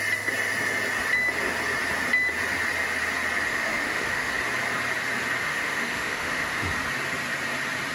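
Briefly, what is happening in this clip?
Broaster 1800 pressure fryer venting its pressure through the release valve: a steady hiss with a thin whistle in it, slowly fading as the pressure drops.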